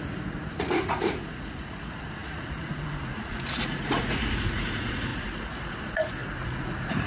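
Wood being laid on a small fire in a metal fire box: a few knocks and scrapes of sticks against wood and metal, with one sharp clink about six seconds in.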